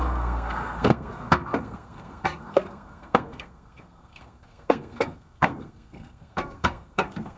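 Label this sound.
exhaust pipe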